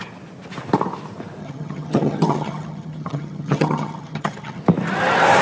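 Tennis ball struck back and forth by rackets in a baseline rally on clay, a sharp pock roughly every second. About four and a half seconds in, the crowd breaks into cheering and applause as the point ends.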